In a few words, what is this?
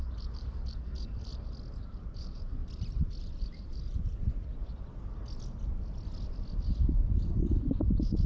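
birds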